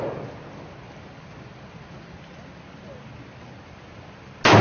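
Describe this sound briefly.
Smith & Wesson M&P AR-15-style rifle fired in slow, single aimed shots.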